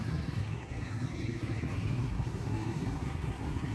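John Deere 5050D tractor's diesel engine running steadily under load, driving a straw reaper.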